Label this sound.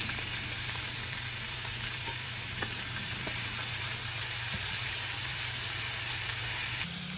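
frying meat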